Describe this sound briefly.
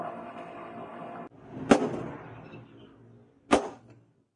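A coal forge's air blower runs with a steady hum.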